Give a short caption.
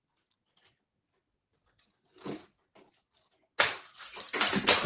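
Handling noise: a few faint clicks.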